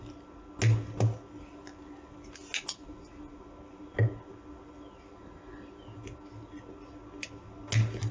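Spring-loaded solder sucker (desoldering pump) firing: its plunger snaps back with a sharp click and thump about half a second in, again about three and a half seconds in and about seven and a half seconds in, with lighter clicks between. It is sucking molten old solder out of a circuit board's through-holes.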